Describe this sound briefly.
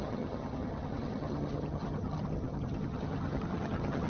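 A low, rumbling drone with a throbbing texture that swells steadily louder.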